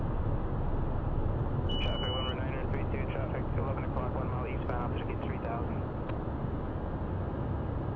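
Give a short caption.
Cockpit noise of a Cessna Citation 501 business jet descending: a steady rush of airflow and turbofan engines.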